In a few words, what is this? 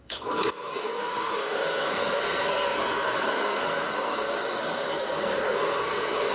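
hair dryer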